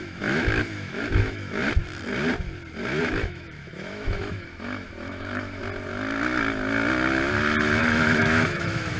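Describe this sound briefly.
Honda TRX450R quad's single-cylinder four-stroke engine revving up and down as it is ridden hard over a dirt track.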